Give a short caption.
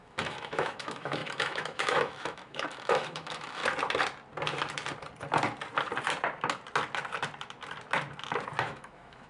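Plastic packaging being handled: clear plastic bags crinkling, with irregular clicks and taps of small plastic parts against a thin vacuum-formed plastic tray.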